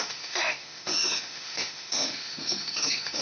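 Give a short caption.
Metal spatula stirring and scraping scrambled egg around a kadai, with a light sizzle and a run of short scrapes and knocks.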